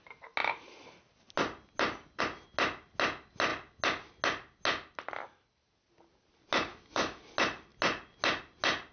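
Hand hammer striking a glowing bar of S7 tool steel on the anvil, forging it down in steady blows about two and a half a second, each with a brief ring. The blows come in two runs, broken by a pause of about a second and a half in the middle.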